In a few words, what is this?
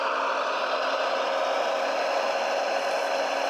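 RC truck motor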